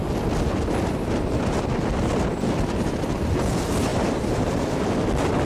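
Wind buffeting the microphone held out of a moving train's window, over the steady running noise of the coaches on the track.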